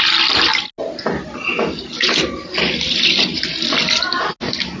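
Biryani rice being washed by hand in a vessel of water: water sloshing and grains rubbed together. It is louder for about the first second, then softer, scattered splashes.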